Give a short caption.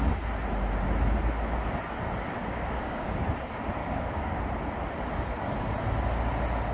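Busy street traffic with a Hyundai city bus pulling in to the stop.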